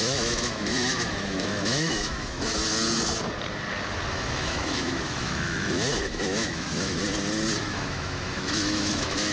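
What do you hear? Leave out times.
Yamaha dirt bike engine under a riding rider, revving up and dropping back over and over as it shifts and throttles around a motocross track.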